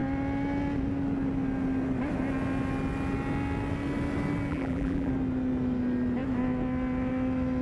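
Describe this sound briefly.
Yamaha FZ6N's inline-four engine from the rider's seat, cruising at steady revs.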